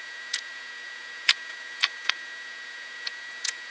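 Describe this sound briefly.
Light, irregular clicks and taps of a small circuit board, soldering iron and solder wire being handled on a work table, about ten sharp ticks spread unevenly.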